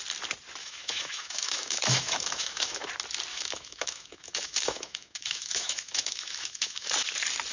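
Dry sticks and twigs cracking and snapping as they are handled, over the rustle and crunch of dry fallen leaves underfoot. The loudest crack comes about two seconds in, with scattered lighter snaps after it.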